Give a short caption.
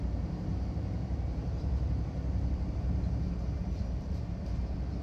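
Volvo B12BLEA articulated bus under way, heard from inside the rear section: a steady deep engine drone with road and body noise.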